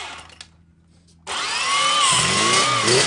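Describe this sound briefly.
Classic racing motorcycle engine firing in two short bursts.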